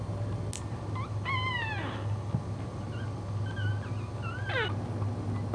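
Newborn Cairn Terrier puppies, about two hours old, squeaking and whimpering: short high calls that fall in pitch, a sharp one about four and a half seconds in, and longer drawn-out calls near the end, over a low steady hum.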